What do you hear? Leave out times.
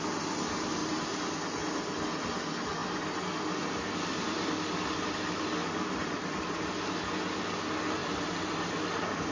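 Bench drill press running steadily, a Forstner bit boring a hole through a block of grenadilla wood.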